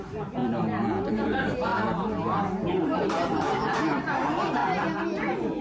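Several people talking over one another: the indistinct chatter of a gathered group, no single voice clear.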